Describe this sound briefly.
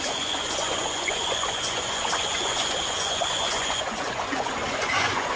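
Swollen, flood-high river flowing past, a steady wash of running water.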